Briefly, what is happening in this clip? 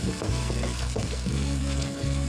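Food sizzling in hot frying pans while diced carrot, potato and spinach are stirred with a metal spoon.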